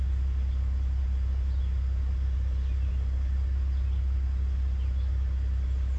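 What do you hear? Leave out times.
Dump truck's diesel engine idling with a steady low rumble.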